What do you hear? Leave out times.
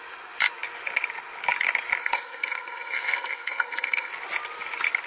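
Irregular clicks, taps and light scrapes of pliers and fingers working wire connectors and plastic parts inside an opened electric water boiler while its control board is being removed.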